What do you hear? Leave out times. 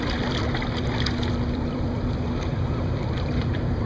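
Wind rumbling on the microphone over water lapping around a sea kayak, with light drips and splashes from paddle strokes.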